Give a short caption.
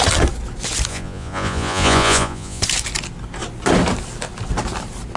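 Cardboard card boxes and wrapped trading-card packs being handled: irregular taps, knocks and short rustles as the packs are pulled out of the boxes and stacked.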